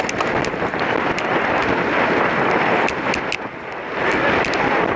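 Wind buffeting the microphone of a camera riding on a racing bicycle at speed, a steady rushing noise. A few sharp ticks come about halfway through, and the rush briefly drops off about three and a half seconds in.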